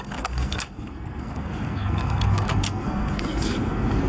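Plastic sticker sheet and its clear backing crackling and clicking as they are handled and peeled, with several sharp clicks in the first second and another near the end. Under it a low rumbling background noise grows louder in the second half.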